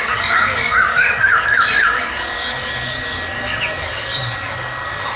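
Birds chirping: a quick run of repeated chirps from about half a second to one and a half seconds in, and a shorter run near the end.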